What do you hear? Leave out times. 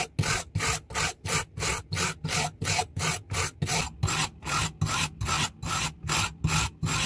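Hand wire brush scrubbing rust off an old pair of scissors, metal bristles rasping on the steel blade and handle. A few slower, separate strokes come first.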